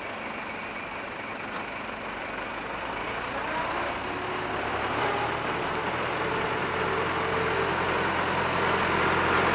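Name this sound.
tractor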